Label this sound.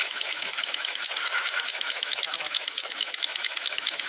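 stick rubbing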